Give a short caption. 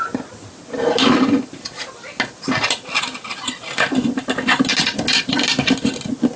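Plastic K'NEX rods and connectors clicking and rattling as they are handled and snapped together, a run of irregular small clicks and knocks.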